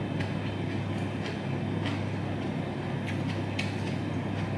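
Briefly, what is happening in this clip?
Eating sounds of a person eating rice and greens by hand: small irregular clicks and smacks of chewing and fingers on the plate, over a steady low hum.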